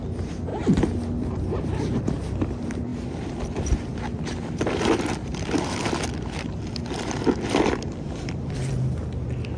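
Backpack being rummaged through: rustling fabric, scraping and zipper sounds, with a few sharper knocks, one about four and a half seconds in and two close together about seven seconds in.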